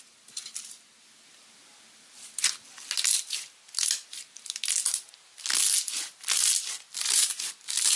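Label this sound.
slime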